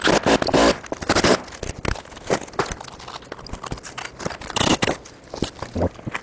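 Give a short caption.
Irregular scraping, rustling and knocks of hands-on work on an asphalt-shingle roof deck: footsteps and roof-mount parts being handled.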